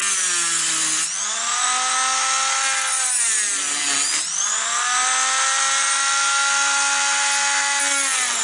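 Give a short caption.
Rotary multi-tool with a small cut-off disc cutting into the plastic housing of a car windscreen washer pump.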